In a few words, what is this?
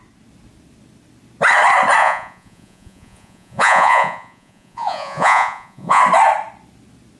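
dog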